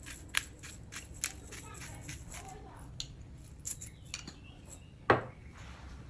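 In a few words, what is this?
pepper mill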